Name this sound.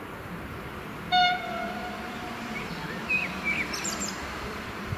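train horn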